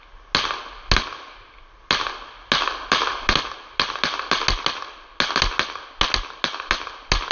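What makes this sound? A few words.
pistol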